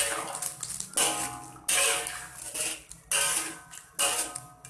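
Metal spatula scraping and knocking against a metal wok while stirring a thick coconut-milk curry: five separate strokes, each ringing briefly.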